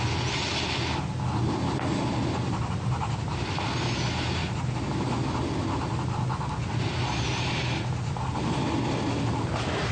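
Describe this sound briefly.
Tombow Irojiten coloured pencil shading on a colouring-book page.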